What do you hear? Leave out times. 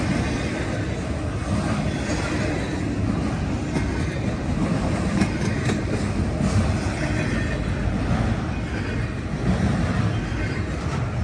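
Double-stack container train passing close by: a loud, steady rumble and clatter of steel wheels on the rails, with a low beat of thumps as each car's wheels roll past.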